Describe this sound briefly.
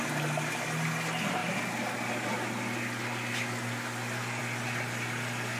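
Aquarium equipment running: bubbling water from air-driven sponge filters over a steady low hum.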